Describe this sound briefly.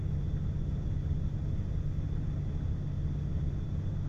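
A motor running steadily.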